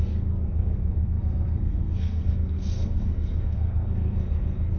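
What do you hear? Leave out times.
Steady low engine drone with a constant hum, heard from inside a car's cabin.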